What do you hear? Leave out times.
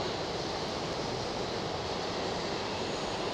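E259 series Narita Express electric train running past.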